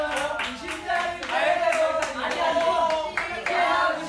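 A group of young men clap in rhythm and sing or chant along together with loud voices, with hand claps cutting through about two or three times a second.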